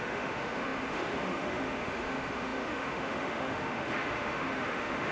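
Steady industrial machine noise: an even whirring hum with faint steady tones running through it, and a light click about three and a half seconds in.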